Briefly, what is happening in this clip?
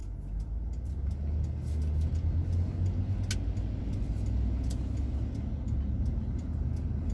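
Car running, heard from inside the cabin.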